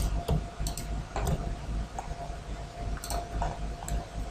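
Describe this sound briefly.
Scattered, faint clicks of a computer mouse at irregular intervals over a faint steady hum. The clicks fall while points are set for a mirror operation in CAD software.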